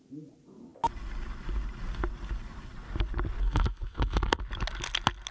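Wind buffeting a helmet-mounted action camera and skis scraping over snow, starting suddenly about a second in. Toward the end comes a rapid run of knocks and thumps as the skier crashes and tumbles in the snow.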